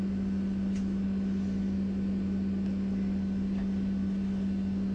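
A steady low machine hum with one unchanging tone, with a faint tap about a second in.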